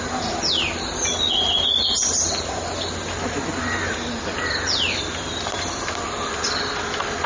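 Insects buzzing steadily, with birds calling over them: a falling whistle, once about half a second in and again about four and a half seconds in, and a short burst of chirps around two seconds. A few sharp taps come in the last two seconds.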